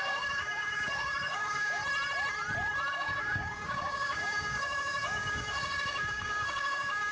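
Emergency vehicle sirens sounding together: a steady high tone under a fast, repeating rising yelp of about two to three sweeps a second. They cut off suddenly near the end.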